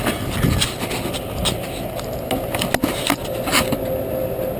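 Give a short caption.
Handling noise from a hand-held camera being gripped and moved: scraping and rubbing on the microphone.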